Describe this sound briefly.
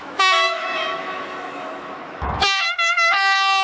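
French trains' horns sounding in a series of blasts from different trains, cut one after another.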